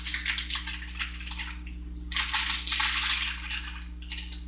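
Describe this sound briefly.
Beeswax pellets being poured into a container.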